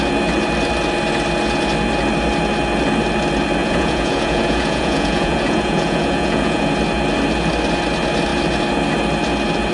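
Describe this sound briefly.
A mini lathe running steadily with a constant whine while its parting blade cuts off a 1-1/4 inch 1018 steel bar.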